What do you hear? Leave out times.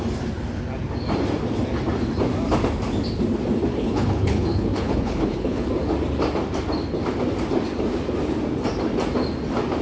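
Class S13 diesel multiple unit pulling into the platform: a steady low rumble with wheels clicking over rail joints.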